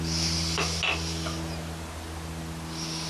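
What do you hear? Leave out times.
Steel bolts clinking sharply a few times against an aluminium moped engine crankcase as they are set into their holes by hand, over a steady low mechanical hum.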